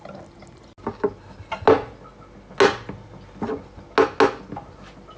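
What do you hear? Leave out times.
A metal spoon clinking and tapping against glass bowls and dishes in scattered sharp clinks.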